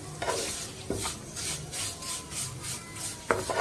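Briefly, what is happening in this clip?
A spoon stirring fine vermicelli frying in ghee in a pan.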